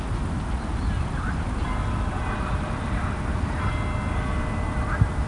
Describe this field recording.
Mitten in der Natur, doch vielfach kultiviert und polyphon genutzt: Das Summen von Insekten, die Schreie von Möwen, Frösche, die quaken, dazu Schritte und Räder über den Kiesweg, Rufe von einem nicht sichtbaren Sportpaltz, in die Idylle klingen Kirchenglocken. Die Glocken, die Rufe, sie verfangen sich in Echos, obwohl das Gelände eher flach scheint, und sie wirken nahe, obwohl ihre Distanz eigentlich gross ist: Nähe und Ferne verweben sich in einer eigentümlichen akustischen Topographie. Art and the City: Jorge Macchi (Limmat, 2012)